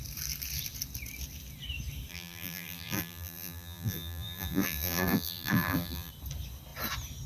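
Birds chirping and whistling in the background, with a few knocks and scuffs of boots walking on concrete; the loudest is a sharp tap about five and a half seconds in.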